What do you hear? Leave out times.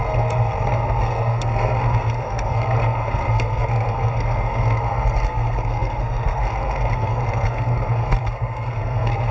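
Steady low rumble of wind and road vibration picked up by a handlebar-mounted GoPro Hero 4 as a bicycle rolls along a paved path, with occasional faint clicks.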